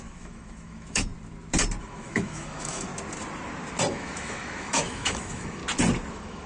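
A series of about eight sharp, irregularly spaced knocks and clicks over a steady low hum.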